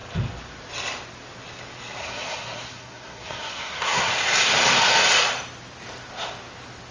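Small DC gear motors of a hobby robot car whirring in short bursts as it is driven with PWM speed control, the longest and loudest burst lasting about a second and a half near the middle, with a single low thump just after the start.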